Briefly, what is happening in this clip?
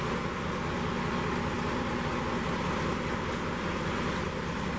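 Steady engine and road noise of a motor vehicle running, an even low rumble that does not change.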